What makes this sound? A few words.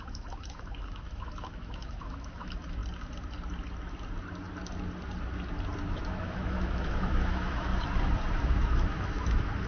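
running water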